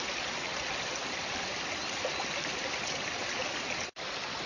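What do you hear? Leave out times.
Small forest stream running steadily, an even water noise.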